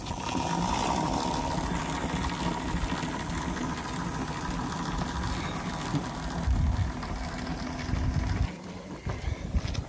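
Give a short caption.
Electric go-kart driven by a car alternator converted to a motor, running with a steady whine over the rumble of its tyres on tarmac.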